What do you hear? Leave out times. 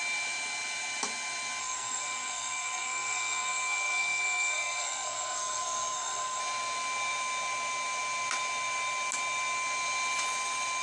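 Sharp clicks of flush cutters snipping wire ends on a circuit board.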